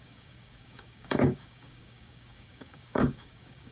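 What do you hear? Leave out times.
Punch needle threaded with embroidery floss being pushed through fabric stretched tight on a frame: three short, sharp punches at an even pace, each a brief pop as the needle goes all the way down.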